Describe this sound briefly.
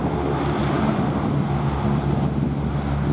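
Twin Allison T56 turboprop engines of an E-2C Hawkeye running at taxi power, a steady drone with a low, even propeller hum.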